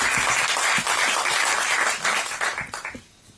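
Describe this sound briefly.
Audience applauding.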